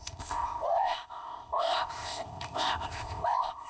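A woman gasping and giving short wordless cries of surprise: breathy intakes of breath and three brief rising-and-falling "oh" sounds.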